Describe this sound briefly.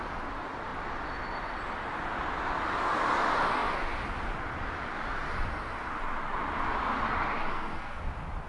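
Road traffic: vehicles passing one after another, each swelling and fading, over a steady background of traffic noise.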